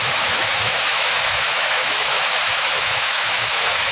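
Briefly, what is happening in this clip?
A steady, even hiss, high-pitched and unchanging, with no distinct events.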